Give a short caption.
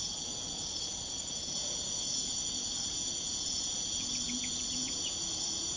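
Crickets trilling steadily in a high-pitched, fast-pulsing, unbroken chorus.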